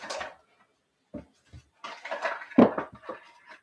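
Rummaging among hard objects: irregular clatter and knocks, with two short dull thumps about one and a half seconds in and the loudest knock near three seconds in.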